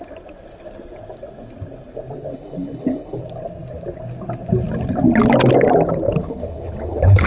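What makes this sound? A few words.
air bubbles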